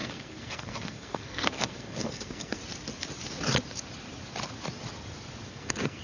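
Leaves of a hardy kiwi vine rustling and brushing against the recording device as it moves through the foliage: faint, scattered soft crackles with a handful of louder brushes.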